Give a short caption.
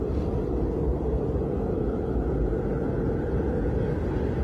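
Blizzard wind blasting against a phone microphone: a loud, steady deep rumble, with a faint whistling howl that slowly rises and falls.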